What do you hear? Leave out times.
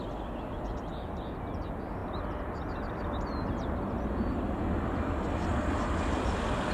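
Jet engine noise of a Boeing 777-300ER on final approach: a steady rumble from its two GE90 turbofans, growing louder as the airliner comes closer.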